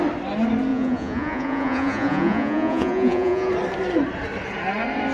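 Cattle mooing: several long, low calls, some rising at the start, one held for nearly two seconds in the middle, with another starting near the end.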